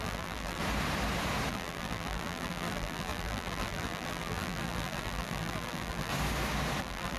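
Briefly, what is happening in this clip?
Steady road and engine noise of a moving car heard from inside its cabin in a road tunnel: a constant low rumble of tyres and engine with a faint steady hum.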